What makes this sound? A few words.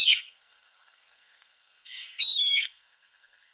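bird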